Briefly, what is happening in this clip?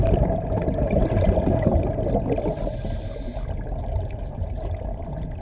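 Scuba diver breathing through a regulator underwater: a short hiss of inhalation.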